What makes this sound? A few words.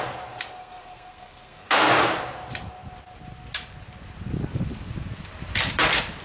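pistol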